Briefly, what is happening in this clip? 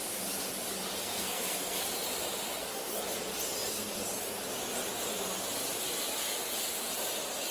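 Steady din of a busy indoor exhibition hall, a continuous wash of crowd and machine noise with no pauses.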